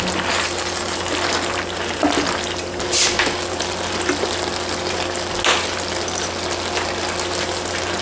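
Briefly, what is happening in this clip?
Wooden spoon stirring saucy pasta and ground pork in an enamelled braiser: wet, squelching scrapes and scattered soft knocks against the pan.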